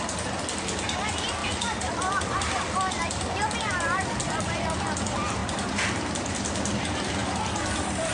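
Maurer spinning roller coaster running on its steel track, a steady mechanical running sound with voices mixed in.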